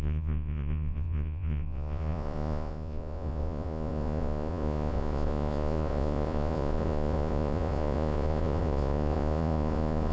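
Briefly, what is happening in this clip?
Steady road noise inside a moving car: a low rumble of tyres and engine at speed, with a faint steady hum.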